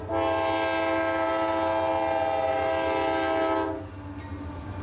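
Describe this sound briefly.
CSX freight train's diesel locomotive horn sounding the grade-crossing pattern as the train approaches.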